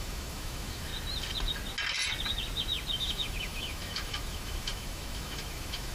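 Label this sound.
bird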